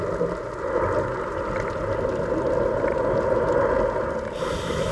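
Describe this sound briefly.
A scuba diver breathing through a regulator underwater.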